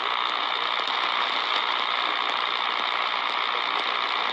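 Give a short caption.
Eton Elite Traveler portable radio tuned to 570 AM, giving out a steady hiss of static with faint scattered clicks and crackle.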